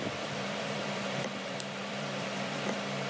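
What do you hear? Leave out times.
Kitchen knife slicing a tomato on a bamboo tray, with scattered soft cuts and taps of the blade on the wood, over a steady fan-like hum.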